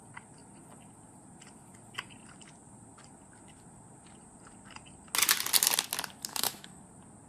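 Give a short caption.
Plastic snack packaging crinkling and rustling.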